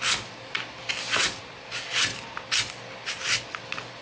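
Chef's knife slicing through a raw carrot and knocking on a plastic chopping board: a string of short, crisp cuts at uneven spacing, about two a second.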